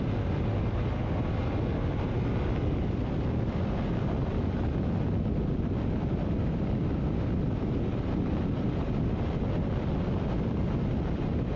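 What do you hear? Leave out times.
Yamaha MT-07's parallel-twin engine running steadily at cruising speed, largely buried under heavy wind buffeting on the microphone.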